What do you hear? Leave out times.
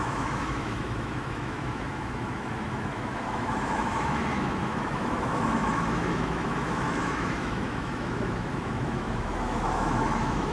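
Road traffic: several cars and a van passing close by in turn, each swelling and fading, over a steady low hum of street traffic.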